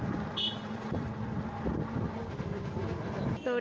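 Street noise from traffic, with a motor vehicle running close by and a few knocks, plus a brief high-pitched beep about half a second in. A voice starts talking near the end.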